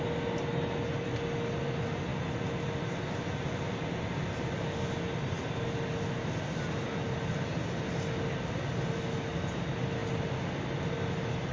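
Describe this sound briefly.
Steady cabin noise inside an Airbus A320-family jet airliner descending toward landing: an even rush of air and engine sound with a constant hum running through it.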